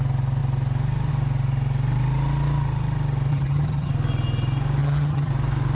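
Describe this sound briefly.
Motorcycle engine running steadily.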